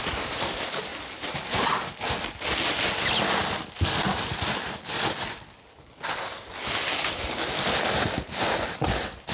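Plastic bubble wrap rustling and crinkling in bursts as it is handled and stuffed into a cardboard box, with a few sharp crackles and a brief lull partway through.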